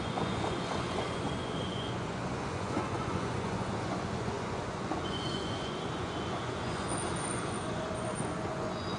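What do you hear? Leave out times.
Wooden hand churner (madhani) spun in a steel pot of curd, sugar and water to blend lassi: steady churning and sloshing with a few light knocks of wood on steel, over steady street noise.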